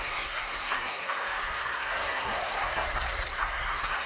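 Garden hose spraying water onto a wet T-shirt on a glass tabletop: a steady hiss and patter that grows stronger about a second in. The shirt is being rinsed to wash the bleach out.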